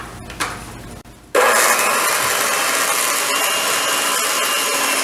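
Electric hand mixer switching on suddenly about one and a half seconds in and running steadily at an even level, its twin wire beaters beating butter and icing sugar.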